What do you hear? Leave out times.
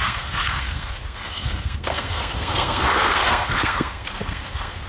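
Skis sliding and scraping over packed snow through a series of turns, in swells of hiss, with wind rumbling on the microphone throughout. A few sharp knocks are heard.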